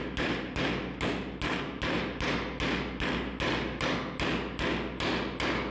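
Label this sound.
hammer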